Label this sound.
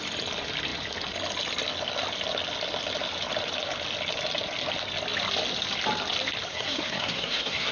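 running water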